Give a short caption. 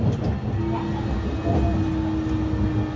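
Sapporo City Tram 8510-series car running on street track, heard from inside the car: a steady low rumble of wheels on rail.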